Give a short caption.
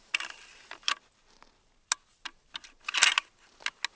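Riflescope turret being dialed by hand.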